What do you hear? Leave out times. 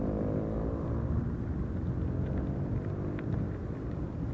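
Mountain bike rolling downhill.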